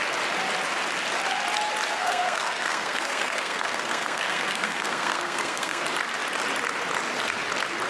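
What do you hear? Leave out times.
Audience applauding steadily.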